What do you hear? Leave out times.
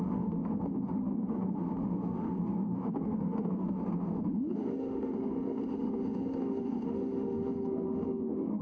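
A vehicle's motor running continuously.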